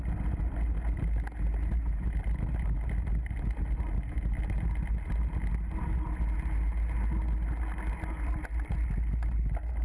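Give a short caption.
Mountain bike riding over a rough, bumpy trail, heard from a camera on the rider or bike: loud, steady wind rumble on the microphone mixed with tyre noise and rattling over the ground.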